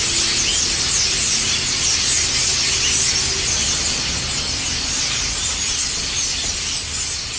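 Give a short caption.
A flock of birds chirping together.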